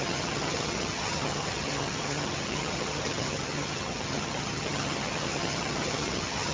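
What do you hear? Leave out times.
Huka Falls: the Waikato River's white water rushing through a narrow rock chute, a loud, steady, unbroken rush of water.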